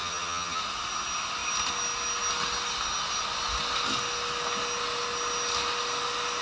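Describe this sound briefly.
Kärcher WD1 wet-and-dry vacuum cleaner running steadily with a high motor whine as its floor nozzle is worked across a hard floor, with a few brief clicks along the way.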